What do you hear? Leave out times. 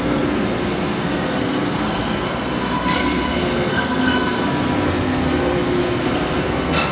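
MBTA Green Line light rail train rolling slowly past along the platform.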